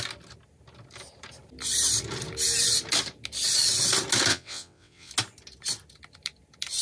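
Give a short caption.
Little Tikes Tire Twister remote-control car's small electric motors whirring in repeated short bursts, each as a button on the remote is pressed. Its plastic wheels clatter and knock inside the plastic tyre wheel.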